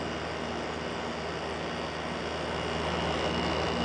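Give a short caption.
2012 General Electric 8000 BTU window air conditioner (AEW08LQQ1) running with compressor and fan on: a steady low hum under the rush of the fan, quite quiet.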